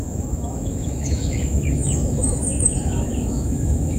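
Rural outdoor ambience: a steady, high insect drone, with a few quick bird chirps around the middle, over a low rumble.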